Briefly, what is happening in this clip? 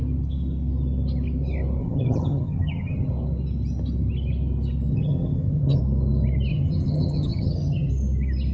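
Twin-turboprop airliner flying overhead.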